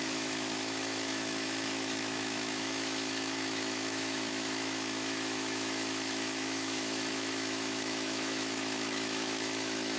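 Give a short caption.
Small gasoline engine driving the water pump of a floating gold suction dredge, running steadily at one speed, over the rush of fast creek water.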